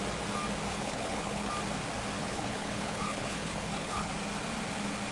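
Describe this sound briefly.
Short keypad beeps from a CECT E900 mobile phone as its keys and navigation pad are pressed, about five single-pitch blips at irregular gaps, over a steady hiss and low hum.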